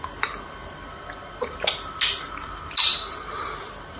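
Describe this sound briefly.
A person chewing mouthfuls of pounded yam fufu with peanut butter soup.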